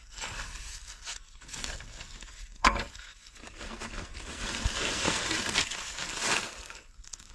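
Stiff plastic sheeting crinkling and rustling as it is handled and pulled out of a clay oven pit, louder for a couple of seconds in the second half, with one sharp knock about three seconds in.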